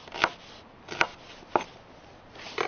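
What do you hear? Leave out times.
Large kitchen knife slicing an onion on a wooden cutting board.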